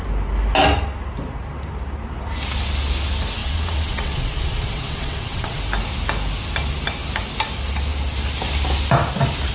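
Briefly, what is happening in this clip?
Food sizzling in a hot pan.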